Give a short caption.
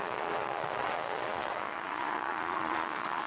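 Lorries and cars passing at speed: a continuous tyre and engine noise that swells and eases several times as each vehicle goes by.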